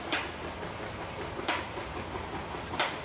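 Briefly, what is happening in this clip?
Steady noisy ambience of a cattle shed.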